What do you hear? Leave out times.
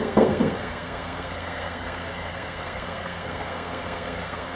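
Large electric fan running steadily with a faint hum.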